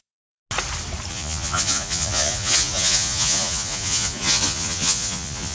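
Dry leaf litter rustling and crackling in short bursts as macaques shift about on the ground, with a couple of short calls in the background. The sound drops out for half a second near the start at an edit.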